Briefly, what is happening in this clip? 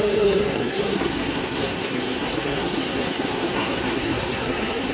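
Stretch film winding machine running steadily.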